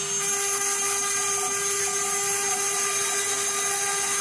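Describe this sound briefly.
CNC router spindle engraving a fibreboard sheet: a steady high whine with cutting noise.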